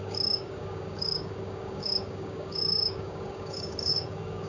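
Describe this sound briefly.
A cricket chirping.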